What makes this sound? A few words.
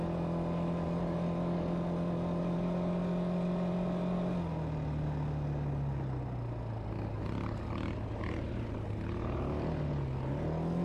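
ATV engine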